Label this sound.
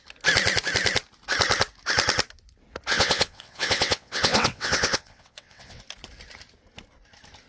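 gel blaster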